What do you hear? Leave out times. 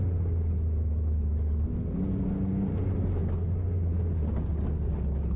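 Can-Am Maverick X rc 1000 side-by-side's Rotax V-twin engine running under way, revving up and easing off with the throttle.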